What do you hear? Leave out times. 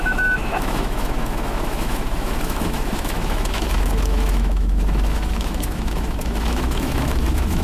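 Car driving on a wet road, heard from inside the cabin.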